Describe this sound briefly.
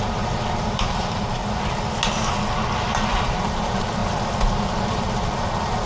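Sliced eggplant, carrot, onion and chilies sizzling in an oiled frying pan as they are stir-fried with a wooden spoon, which knocks sharply against the pan about a dozen times.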